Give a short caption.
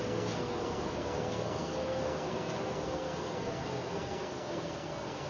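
Bus engine and drivetrain running as heard from inside the bus while it drives.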